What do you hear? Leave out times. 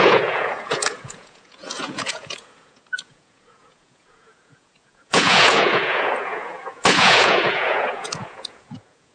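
Rifle shots at coyotes.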